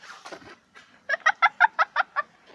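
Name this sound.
laughter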